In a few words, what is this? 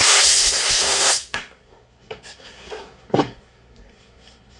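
bench grinder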